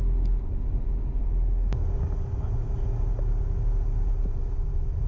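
Car driving at steady speed, its low engine and road rumble heard from inside the cabin, with a faint steady hum. A single sharp click about two seconds in.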